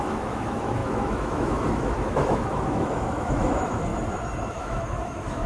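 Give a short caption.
Running sound inside an Osaka Metro 23 series subway car, renewed with Hitachi IGBT inverters.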